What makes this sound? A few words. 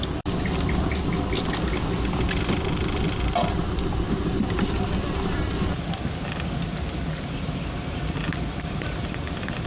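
wood fire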